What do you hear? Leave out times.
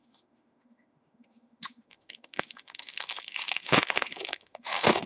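Pokémon trading cards and a foil booster-pack wrapper being handled: soft rustles and clicks.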